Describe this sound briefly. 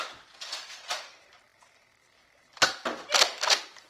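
Plastic clacks of toy Nerf blasters being primed and fired.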